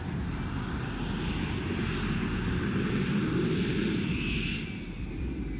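F-35 fighter jet's engine roaring through a landing and rollout. The noise swells to its loudest about three to four seconds in, then eases off near the end.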